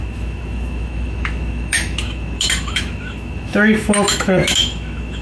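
A few sharp, separate clinks of a small ceramic ramekin against a glass mixing bowl as thick ranch dressing is tipped and shaken out into the bowl.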